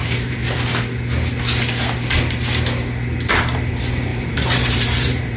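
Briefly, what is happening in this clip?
Light rustling and scattered clicks of things being handled on a kitchen counter.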